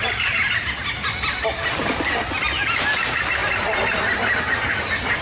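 Birds calling in the forest: many short overlapping calls, with a few short lower notes among them.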